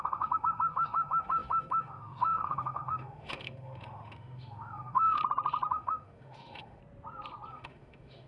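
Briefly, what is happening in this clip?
Zebra dove (perkutut) cooing in runs of fast, rapid-fire staccato notes.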